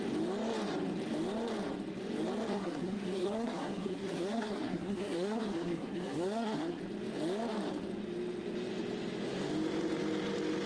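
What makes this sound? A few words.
race car engine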